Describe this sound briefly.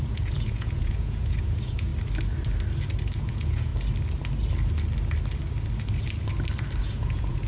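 Two budgerigars pecking and husking seed from a person's palm: irregular small beak clicks and crackles over a low steady rumble.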